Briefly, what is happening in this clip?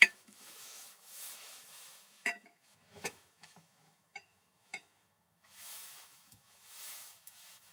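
A metal spoon clinking and scraping against a plate while eating: several sharp, separate clinks, with softer scraping between them.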